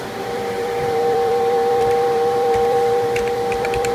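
Two steady whistling tones held together from the Elecraft K3 receiver's audio, tuned in CW mode on the 10-metre band, with a short break at the start. A few sharp keyboard clicks near the end.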